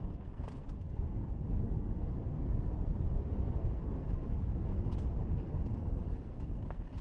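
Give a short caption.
Mountain bike descending a dirt singletrack: a steady rush of wind on the camera microphone mixed with tyre rumble over the dirt, with a few sharp clicks and rattles from the bike.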